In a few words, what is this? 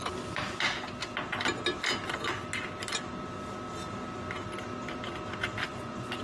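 band saw vise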